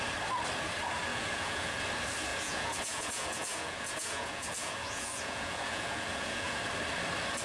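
EMD GT36HCW diesel locomotive running at speed, heard from inside the cab: a steady mix of engine and wheel-on-rail noise with a faint steady whine, and a few sharp clicks from about two and a half to five and a half seconds in.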